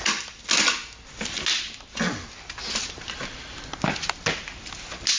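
About ten sharp, irregular knocks and clicks from a Chromcraft dinette chair with a swivel-tilt base being handled, turned upright, set on the floor and sat on.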